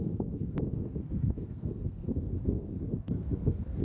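Wind buffeting the microphone: a gusty low rumble that rises and falls, with two brief clicks, one just under a second in and another about three seconds in.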